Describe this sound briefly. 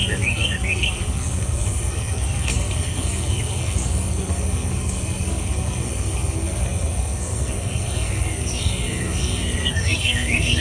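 Garden ambience.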